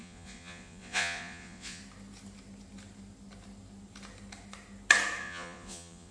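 Hard plastic of a toy robot being handled: faint scattered clicks, with two sharp plastic clacks about four seconds apart, each ringing briefly.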